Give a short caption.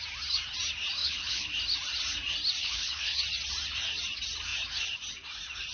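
Jungle bush quail calls: a dense, rapid chirping chorus.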